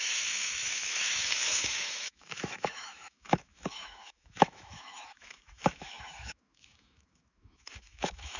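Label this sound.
sizzling meat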